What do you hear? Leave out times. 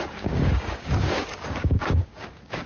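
Heavy canvas tarp rustling as it is pulled and draped over a pole.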